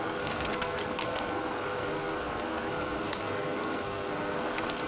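Keys tapped on a netbook keyboard as a command is typed: a short run of clicks about half a second in, a single one near the middle and a few more about four and a half seconds in, over a steady low hum.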